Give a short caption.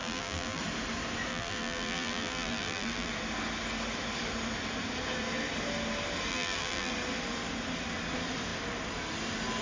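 Volvo EC250DL hydraulic excavator's diesel engine running steadily as it digs and loads soil.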